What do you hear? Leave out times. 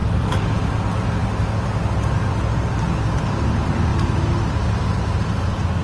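Steady low hum of a car's engine and road noise, heard from inside the cabin as it creeps along in slow freeway traffic.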